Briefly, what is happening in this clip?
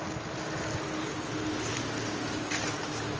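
Steady background of road traffic from a nearby avenue, with wind on the microphone.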